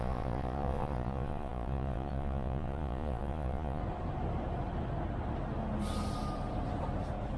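MAN TGX truck's diesel engine running steadily while driving, with road rumble. A heavy thump comes at the very start, and a short hiss comes about six seconds in.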